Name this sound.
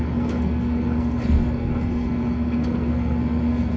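machine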